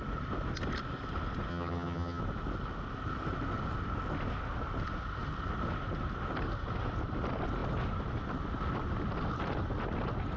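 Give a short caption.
Heavy wind buffeting the microphone on a fast downhill ride, a dense steady rumble, with a thin, steady high-pitched whine running underneath.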